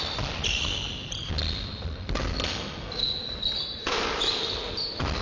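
Badminton rally: rackets striking the shuttlecock several times, with court shoes squeaking on the hall floor.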